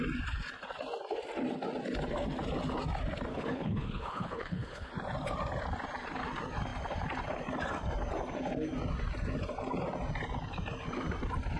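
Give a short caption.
Mountain bike riding a rough dirt trail.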